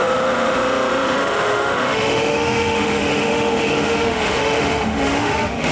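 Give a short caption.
V8 engines of Ford SVT Lightning pickups held at high revs during burnouts, the rear tyres spinning.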